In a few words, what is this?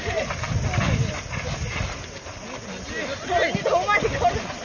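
voices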